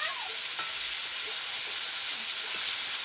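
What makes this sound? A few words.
frying food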